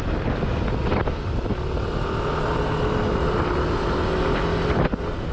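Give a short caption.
Heavy wind rushing over the microphone of a motorcycle in motion, with the bike's engine note running steadily underneath and drifting slightly in pitch.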